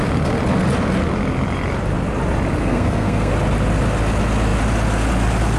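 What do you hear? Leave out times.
Heavy diesel trucks running close by in traffic: a steady low engine rumble with road and tyre noise from a Hino 500 container truck pulling away.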